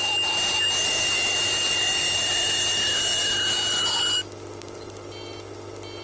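Sirona PerioScan ultrasonic scaler running, a steady high whine with hiss as its vibrating tip works along a tooth root under water. It cuts off suddenly about four and a half seconds in, leaving only a faint low hum.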